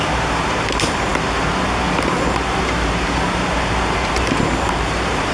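Small sharp clicks of metal bits and the extension shaft of a precision screwdriver set being handled and fitted together, a handful of them spread across the few seconds, over a steady low hum and hiss.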